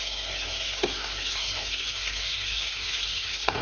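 Butter sizzling steadily in a stainless steel pot as fennel seeds fry in it for a tempering. A brief clatter near the end.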